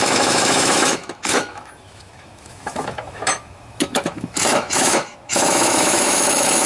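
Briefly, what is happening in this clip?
Pneumatic impact wrench hammering a mower blade bolt tight onto the deck spindle.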